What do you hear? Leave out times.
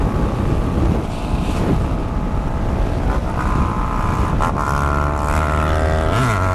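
BMW R1200 GS Adventure's boxer twin under hard acceleration on the highway.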